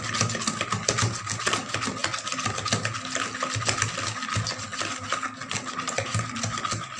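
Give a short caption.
Hand whisk beating eggs and sugar in a plastic mixing bowl: a rapid, continuous clatter of the whisk against the bowl.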